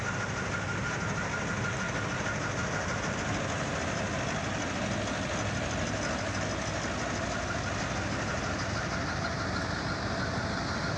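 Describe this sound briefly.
Mahindra 585 Yuvo Tech Plus tractor powering a Balkar B-525 tractor-mounted combine harvester as it cuts and threshes ripe paddy.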